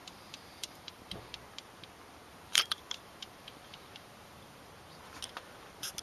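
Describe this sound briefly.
Handling noise of a handheld camera: scattered faint clicks and ticks over quiet room tone.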